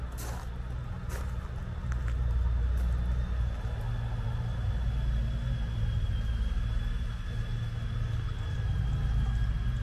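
A vehicle engine rumbling steadily and low, growing louder about one and a half seconds in.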